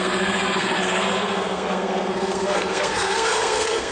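Petrol RC model power boat's small two-stroke engine running flat out at a steady high pitch, climbing briefly in pitch near the end.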